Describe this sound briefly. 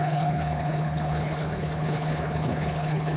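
Nilfisk CR2250 ride-on sweeper-scrubber running steadily as it drives over concrete: a constant engine drone with a steady high whine above it.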